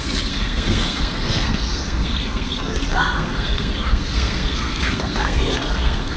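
Outdoor background of a steady low rumble with small birds chirping faintly, short scattered calls, one a falling call about three seconds in.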